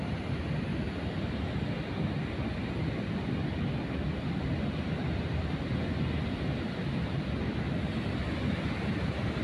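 Steady rush of river water pouring over the rim of a large circular weir, an even, continuous roar of falling water.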